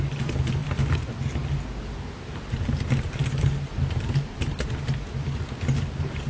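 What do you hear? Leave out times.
Typing on a computer keyboard: a quick run of keystrokes.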